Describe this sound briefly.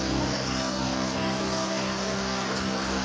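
Heecon rockwool transporter running steadily as it pulls out spent rockwool substrate: a steady machine hum with several pitched tones over a broad hiss.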